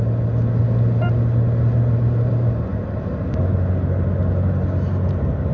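Car cabin at highway speed, about 105 km/h: a steady low drone of engine and tyre noise. The hum drops slightly in pitch just before halfway through.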